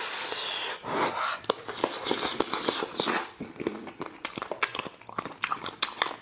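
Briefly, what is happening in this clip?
Close-miked mukbang eating: wet chewing, slurping and lip-smacking as sauce-covered sheep's head meat is torn apart by hand and eaten, with noisy breaths between mouthfuls.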